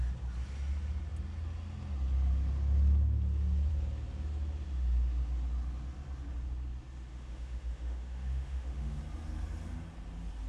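Low, uneven car rumble heard from inside a car's cabin, with a faint steady hum above it.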